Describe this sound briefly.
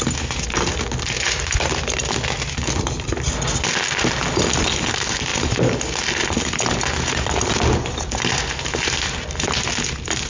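Fresh Picsil gym chalk blocks being squeezed and crushed by hand into loose powder: a dense run of crisp crunches and snaps.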